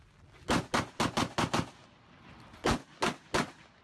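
Glock 34 9mm pistol fired rapidly in a competition string: six shots in about a second, a short pause, then three more shots about a third of a second apart.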